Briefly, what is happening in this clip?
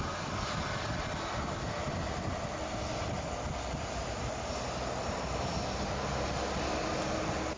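Jet airliner engines running on the ground.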